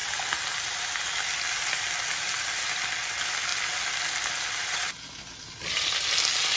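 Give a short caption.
Chicken pieces sizzling and spitting as they brown in their own rendered fat in a non-stick frying pan.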